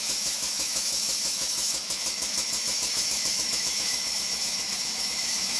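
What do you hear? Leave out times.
A vertical bandsaw with 48-inch wheels running and sawing a log lengthwise into a plank. It makes a steady high-pitched whine over a fast, even low throb.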